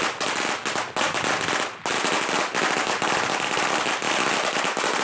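A hanging string of Chinese firecrackers going off in a fast, continuous crackle of sharp bangs, starting abruptly.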